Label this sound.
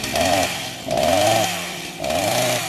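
chainsaw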